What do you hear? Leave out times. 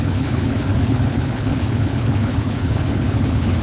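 Steady cabin drone of an E-3 Sentry in flight: engine and airflow noise, heaviest at the low end, with a faint hiss above.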